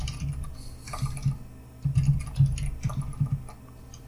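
Computer keyboard typing: two runs of keystrokes with a short pause between them.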